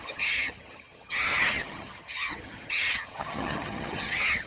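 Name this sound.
gull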